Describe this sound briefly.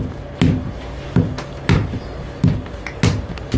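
Hands slapping and patting a ball of bakarkhani dough flat on a wooden table.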